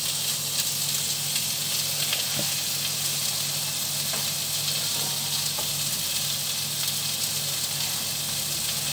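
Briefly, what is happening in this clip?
Burger patties sizzling as they fry in a non-stick frying pan, a steady hiss.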